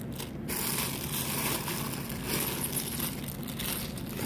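Crinkly plastic packaging rustling and crackling close to the microphone, starting about a second in.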